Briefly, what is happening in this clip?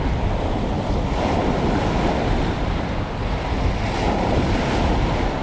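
Rough, choppy surf washing onto the beach, mixed with strong wind buffeting the microphone. It is a steady roar that swells and eases in surges.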